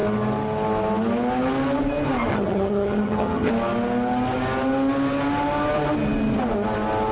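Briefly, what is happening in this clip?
Mazda RX-8 Cup race car's twin-rotor Wankel rotary engine heard from inside the cabin.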